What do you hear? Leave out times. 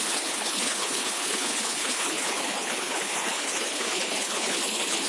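Brown floodwater rushing fast over a road and through a lane, a steady, loud rush of turbulent water.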